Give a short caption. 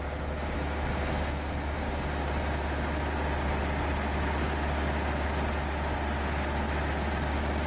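Caterpillar 3406 inline-six diesel engine of a vactor truck running steadily with a strong low drone, powering the hydraulics that tip the dump bed up.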